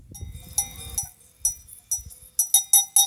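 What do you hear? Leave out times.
A cowbell on a grazing cow clanking in irregular strikes, each one ringing briefly.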